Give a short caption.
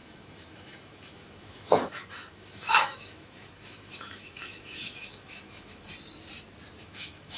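Scissors snipping through a sheet of craft foam.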